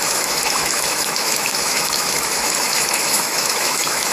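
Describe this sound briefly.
Steady heavy rain falling on grass, foliage and pavement: an even hiss scattered with many small drop ticks.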